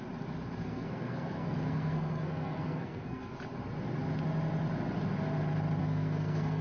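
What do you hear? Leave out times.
Hino Poncho city bus's diesel engine heard from inside the cabin.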